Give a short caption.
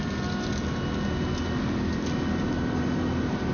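Kubota SVL95-2S compact track loader running its diesel engine under load, with the Gyro-Trac 500HF forestry mulching head spinning and a whine that drifts up and down.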